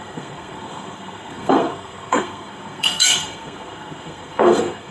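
A spoon and crockery clinking: about five sharp knocks of utensils against plates and bowls, two of them close together a little past the middle.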